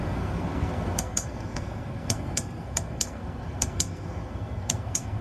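Sharp clicks, mostly in quick pairs (about six pairs), over a steady low hum.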